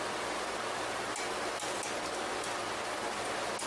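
Kitchen tongs clicking against the ceramic crock of a slow cooker while trying to grip a tender steak: about five light, irregularly spaced ticks over faint room hiss.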